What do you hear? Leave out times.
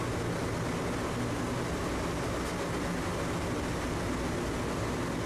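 The Plane Train, Atlanta airport's driverless people mover, running through its tunnel, heard from inside the car: a steady rumble with a low hum and running noise that stays even throughout.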